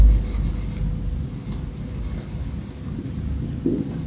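Marker pen faintly scratching and squeaking on a whiteboard as a word is written. A low rumble fades out within the first half second.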